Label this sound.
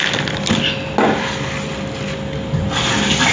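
water tap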